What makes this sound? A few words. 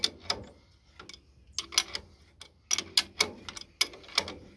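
wrench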